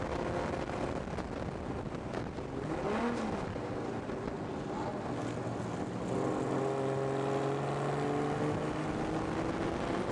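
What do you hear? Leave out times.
Engine of the BMH Comic Book Special historic racing special heard from onboard, with wind rushing past. The engine holds a fairly steady note.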